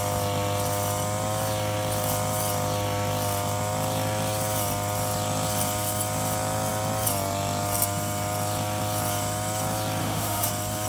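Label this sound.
brush cutter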